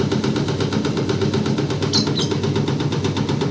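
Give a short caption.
Automatic leaf-chopping machine running with a steady, fast clatter as leaves are fed through it. A few brief high-pitched hisses stand out over the clatter.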